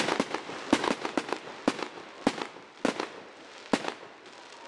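Aerial fireworks bursting overhead: a rapid, irregular series of sharp bangs and cracks, some in quick clusters, thinning out after about four seconds.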